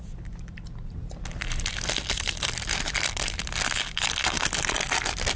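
Foil wrapper of a Topps Chrome baseball card pack crinkling and tearing open, a dense crackle that starts about one and a half seconds in.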